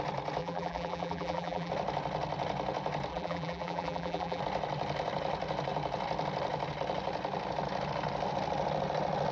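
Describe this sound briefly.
Mercedes 340FB sewing machine running steadily at a fast, even rhythm as it sews a decorative design stitch.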